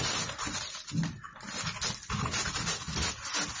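Close-up mouth sounds of a man chewing and breathing, with soft crackles and rustles as thin-crust pizza is torn apart by hand in its cardboard box.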